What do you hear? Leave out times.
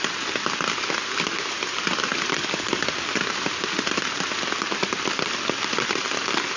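Heavy rain falling steadily, a dense patter of drops.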